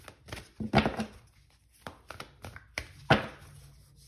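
A tarot deck being shuffled by hand: a run of light card taps and flicks, with two louder knocks of the deck, about a second in and just past three seconds.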